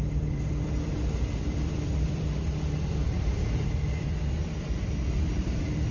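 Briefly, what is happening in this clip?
Light propeller aircraft's engine and propeller droning steadily, heard from inside the cabin.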